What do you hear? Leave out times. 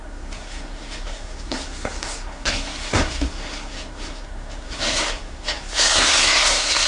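Handling noises of a plywood saw guide being turned over and laid on foam board.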